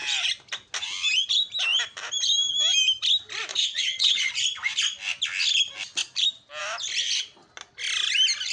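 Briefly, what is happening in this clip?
Javan mynas calling loudly and without let-up in a rapid, varied run of harsh squawks, chatters and whistled gliding notes, with only brief pauses.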